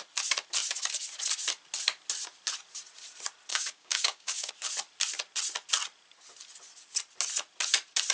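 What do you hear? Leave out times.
Tarot cards being hand-shuffled.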